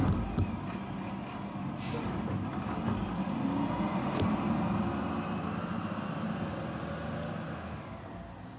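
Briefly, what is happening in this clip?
Front-loader garbage truck's diesel engine running.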